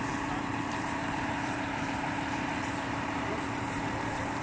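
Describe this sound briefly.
Crane engine running steadily, a constant hum with no change in speed.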